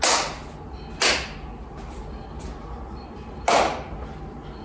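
Three sharp cracks with a short echo after each: one just after the start, one about a second later, and the loudest about three and a half seconds in. Between them there is a low steady hum.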